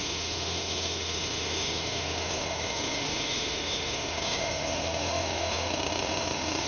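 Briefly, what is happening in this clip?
Brush cutter engine running at high speed while its metal blade cuts grass, with a steady high whine over the engine note and a pitch that wavers slightly as the load changes.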